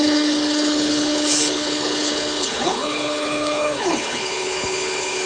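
FDM 3D printer printing a PLA plaque: its stepper motors whine in a few steady tones that slide down and back up in pitch about two and a half seconds in and again about a second later, settling on a new pitch as the print head's moves change.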